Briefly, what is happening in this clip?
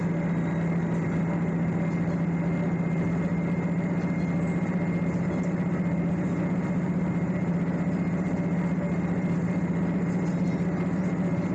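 Shigaraki Kohgen Railway SKR400-series diesel railcar heard from inside the passenger cabin while under way: a loud, steady engine drone that holds one low pitch throughout.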